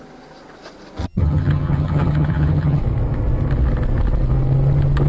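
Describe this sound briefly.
Car engine and road noise from a moving vehicle, heard from inside.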